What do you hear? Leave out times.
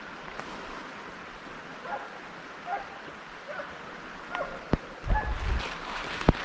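A Halden hound baying in the distance while running a fox track.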